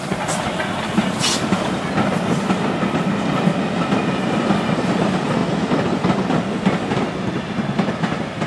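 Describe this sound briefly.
A steam train passes: a small saddle-tank locomotive hauling vintage wooden-bodied coaches.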